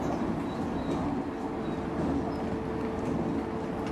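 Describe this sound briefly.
Aichi Loop Railway electric train running along the track.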